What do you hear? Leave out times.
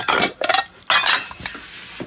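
Small metal parts of a disassembled Abu Garcia Ambassadeur 5500 DA baitcasting reel clinking and rattling against each other as they are handled during cleaning, in irregular taps and clatters.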